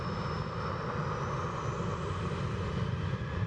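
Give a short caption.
Boeing 747-8F freighter's four GEnx turbofan engines on final approach: a loud, steady jet rumble.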